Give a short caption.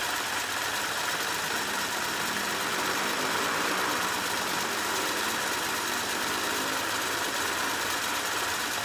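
BMW R1150GS air-cooled flat-twin (boxer) engine running steadily at idle.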